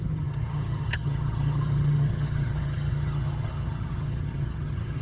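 A motor engine hums steadily, swelling a little about one and a half seconds in and then easing off. There is a single sharp click just over half a second in.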